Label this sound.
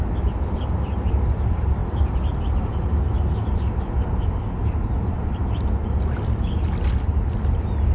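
bird chirps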